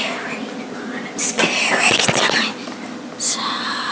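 Whispering, broken a little past halfway by a quick cluster of sharp clicks. A steady higher-pitched tone comes in near the end.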